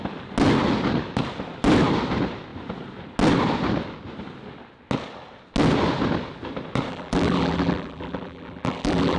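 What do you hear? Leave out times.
Celtic Fireworks 'Purple Plums' firework cake firing shot after shot in steady succession.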